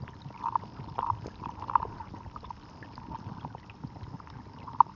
Hydrophone in the "father" of Lithuanian rivers - river Nemunas.
Kauno apskritis, Lietuva, 19 June 2022, ~20:00